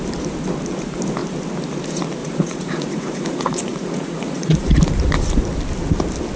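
Young ginger-and-white cat eating from a plate close to the microphone: chewing, with many small clicks of teeth and mouth. A sharper knock about four and a half seconds in.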